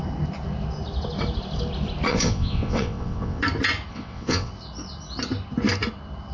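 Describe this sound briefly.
Scattered clinks and knocks of cast-iron stove parts being handled and fitted together, with birds chirping in the background.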